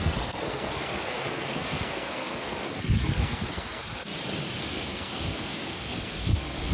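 Waterfall pouring, a steady rush of falling water, with a few low thumps of wind on the microphone.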